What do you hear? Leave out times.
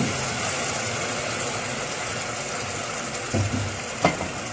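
Hot liquid hissing and sizzling on vermicelli toasted in butter and oil in a pot, the hiss fading gradually as it settles to a boil. A few light knocks of the silicone spatula against the pot come in while stirring.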